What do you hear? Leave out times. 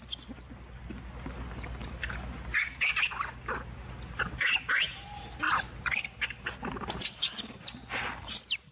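Juvenile macaques screaming during a scuffle, in many short, high-pitched squeals in quick succession.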